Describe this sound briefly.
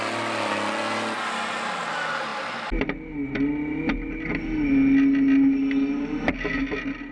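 New Holland T6080 tractor's six-cylinder diesel running through an open straight exhaust pipe, revved up and down several times.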